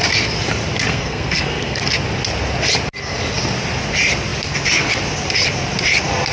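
Hand-held vegetable peeler scraping the skin off a raw potato in short strokes, a couple of strokes a second.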